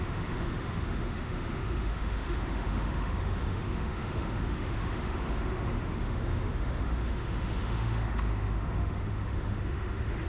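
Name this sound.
car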